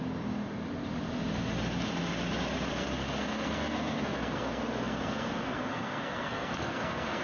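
Electric train running slowly: a steady rolling rumble with a low hum that grows louder about one and a half seconds in, and one sharp click near the end.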